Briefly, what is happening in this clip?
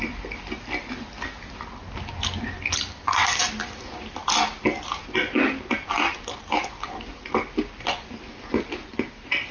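A person chewing thin-crust pizza close to the microphone.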